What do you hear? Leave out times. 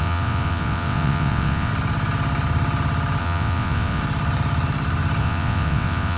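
A small engine running steadily at an even speed: a constant drone that does not change pitch.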